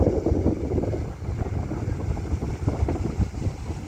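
Wind buffeting the microphone in irregular gusts, a low rumbling noise with no steady engine note.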